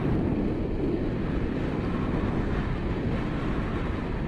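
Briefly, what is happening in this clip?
Wind buffeting the microphone of a camera carried on a paraglider in flight: a loud, steady low rumble that swells and dips.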